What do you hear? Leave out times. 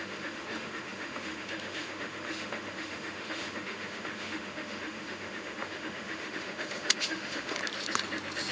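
Siberian husky mother panting rapidly in labor, between puppy births.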